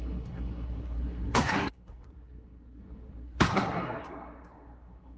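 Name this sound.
gunshot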